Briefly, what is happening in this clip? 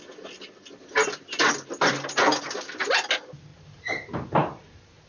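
Ropes and pulleys creaking and squeaking under the weight of a small fiberglass speedboat hull as it is hauled over by hand on ropes.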